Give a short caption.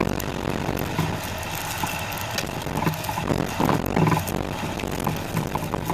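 Skoda Octavia TDI front-wheel-drive hatchback driving over a sandy, bumpy forest track, heard close to the front wheel: steady tyre and road rumble with scattered thumps as the wheel and suspension go over bumps.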